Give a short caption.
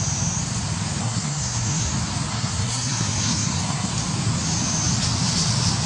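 Outdoor forest ambience.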